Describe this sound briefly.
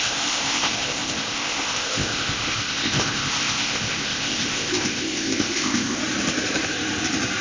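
N-gauge model trains, a TOMIX KiHa 8200 set and a Meitetsu 8800 Panorama DX set, running on canted TOMIX track: small motors whirring and wheels clicking along the rails.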